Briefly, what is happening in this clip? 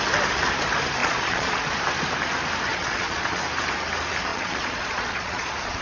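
Large arena crowd applauding, a dense clapping that slowly fades.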